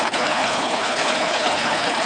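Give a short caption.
An off-road 4x4's engine running steadily under load.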